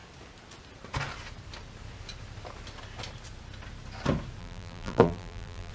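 A few sharp wooden knocks and clunks from pallet boards and lumber being handled and set in place on a pallet wall frame. The loudest two come close together near the end, over a low steady hum.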